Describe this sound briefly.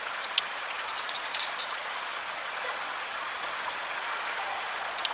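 Water splashing steadily in a stone plaza fountain, an even hiss.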